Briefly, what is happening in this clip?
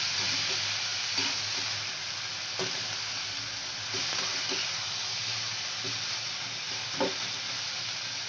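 Onions, tomatoes and coriander stems frying in oil in a metal kadhai with a steady sizzle, stirred with a metal spatula that scrapes and taps against the pan now and then.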